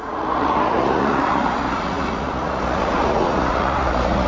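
Heavy lorries led by a red Scania tractor unit, with a car, driving past on a wet road: diesel engines running and tyres hissing on the wet tarmac. The sound fades in over the first half-second, then holds steady.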